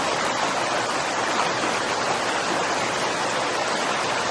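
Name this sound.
river rapids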